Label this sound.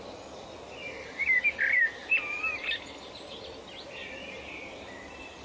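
bird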